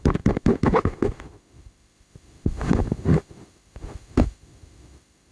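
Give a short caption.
Irregular sharp knocks and taps.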